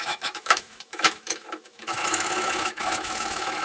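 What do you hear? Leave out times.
Flat hand file rasping across a metal clamp-knurler arm held in a bench vise, trimming brazed-on excess material down to the part's contour. It goes in long steady strokes.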